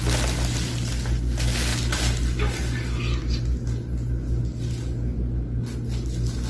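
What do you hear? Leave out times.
Plastic wrapping rustling and crinkling as a parcel is unwrapped by hand, with scattered small clicks and handling knocks, over a steady low hum.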